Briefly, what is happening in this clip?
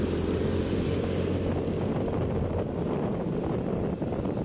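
Motorcycle engine running steadily under way, its note rising and falling a little with speed, with some wind noise over it.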